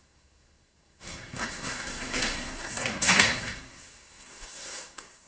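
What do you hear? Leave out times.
Passenger elevator's automatic sliding doors closing.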